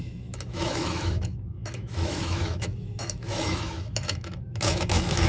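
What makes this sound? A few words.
chainsaw file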